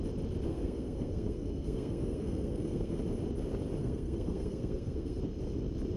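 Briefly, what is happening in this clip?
A car driven at speed around a racetrack, heard from on board: a loud, steady rush of wind buffeting the microphone mixed with engine and tyre noise.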